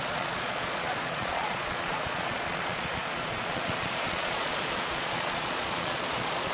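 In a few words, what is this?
surf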